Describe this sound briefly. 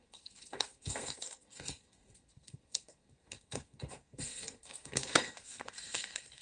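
Plastic binder pocket pages rustling and crinkling as cards are slid into the pockets, with scattered small taps and clicks and a few longer sliding swishes.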